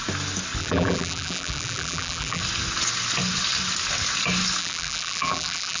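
Potato slices, shallot and cherry tomatoes sizzling in olive oil in a non-stick frying pan, stirred and pushed around with a wooden spoon, with a few light clicks of the spoon. One sharp knock about half a second in is the loudest sound.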